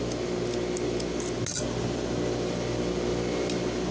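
Steel tailor's scissors handled on the sewing-machine table, with a few light ticks and one sharp metallic clack about one and a half seconds in as they are set down. A steady motor hum runs underneath.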